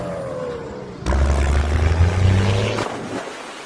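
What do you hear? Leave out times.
Motor vehicle engine sound, revving with shifting pitch.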